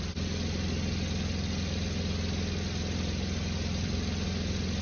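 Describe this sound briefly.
Small DC motor spinning a propeller LED clock display, a steady low hum.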